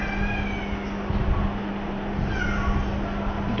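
Two drawn-out animal cries in the background, each falling in pitch, one at the start and one about two and a half seconds in, over a steady low hum.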